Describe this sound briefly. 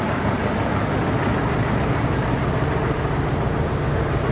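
Class 40 diesel locomotive 40106's English Electric 16-cylinder engine working steadily, heard from the train it is hauling, over the rumble of the coaches on the rails.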